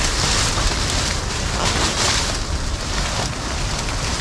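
Leaves and branches rustling and scraping as people push through dense scrub on foot, with crackling steps in leaf litter. The crackly rustling swells in waves, and a low rumble lies under it.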